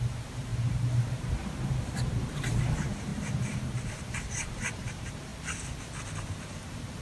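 Graphite pencil scratching faintly on drawing paper in quick short strokes, as an artist shades. The strokes begin about one and a half seconds in and come thickest near the end.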